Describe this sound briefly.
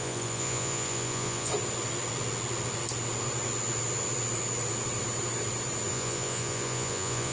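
CNC mill's VFD-driven spindle and tapping head running steadily through a roll-tapping cycle on M5 holes: a steady hum with a thin high whine.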